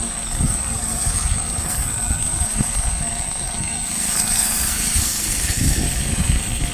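Wind buffeting the microphone: an uneven low rumble that rises and falls.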